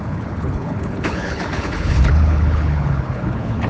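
A 2005 Chevrolet Avalanche's 5.3L Vortec V8 starting: the engine catches about two seconds in and runs at a steady idle, easing slightly after the first second of running.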